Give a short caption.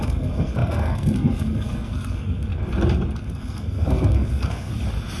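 FEX airport express train running at speed, heard from inside the carriage.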